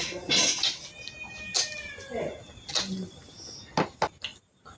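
Close-up mouth sounds of eating rice and egg curry by hand: a burst of wet smacking and chewing at the start, then single sharp lip smacks and clicks spread through the rest. Faint high tones are held in the background.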